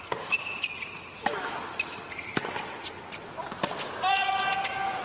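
A tennis rally on a hard court: racket-on-ball hits about once a second, with short squeaks of shoes on the court. Near the end a voice calls out, the late line call that ends the point.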